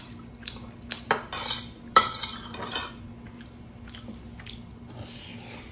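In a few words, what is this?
cutlery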